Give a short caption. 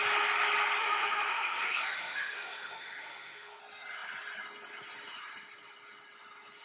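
Hair dryer running on its hotter heat setting, a steady blowing noise with a constant hum.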